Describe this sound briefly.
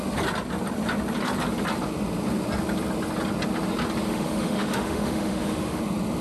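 Diesel engine of a JCB backhoe loader running steadily under load, with scattered sharp clanks and scrapes of the steel bucket against rock as it breaks up the hillside.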